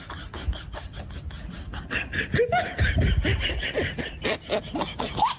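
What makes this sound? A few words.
laughter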